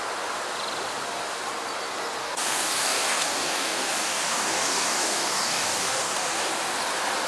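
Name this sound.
outdoor ambience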